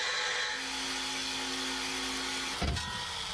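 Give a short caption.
Reciprocating saw cutting through the car's exhaust pipe ahead of the rear silencer (back box), running steadily.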